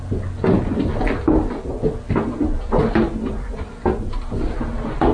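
Footsteps climbing old wooden stairs: about seven separate knocking steps on the treads, roughly one a second.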